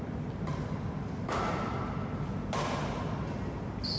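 Badminton rally: a racket hits the shuttlecock three times, roughly a second apart, the first faint and the second the loudest. A short high squeak comes near the end.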